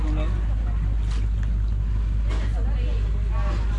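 A motor running with a steady, loud, low drone and an even pulse.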